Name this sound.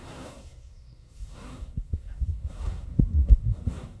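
pony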